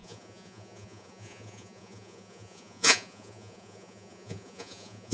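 Kitchenware knocking: one sharp clack about three seconds in, then a few lighter clicks near the end, over a quiet, low room hum.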